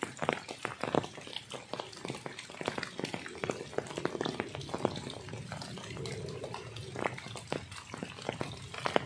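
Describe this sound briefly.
Heavy rain falling, with many sharp, irregular raindrop hits close to the microphone over a steady hiss of rain on water.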